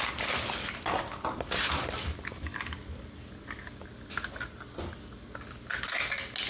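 Plastic wrapping on a Mini Brands capsule crinkling and rustling as it is picked and peeled open by hand, in irregular small crackles and rustles.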